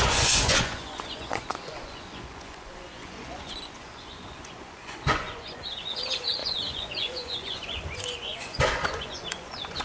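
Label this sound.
bird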